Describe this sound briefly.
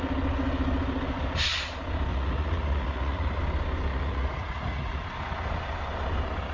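Mack Granite roll-off truck's diesel engine idling steadily.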